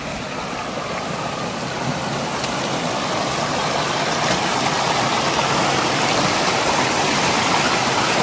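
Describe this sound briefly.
Shallow rocky stream running and splashing over boulders and small cascades.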